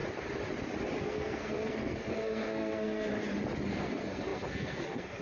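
Wind buffeting the microphone over the rush of rough sea surf breaking on the breakwater, with road traffic; a passing vehicle's steady engine hum stands out for a second or two in the middle.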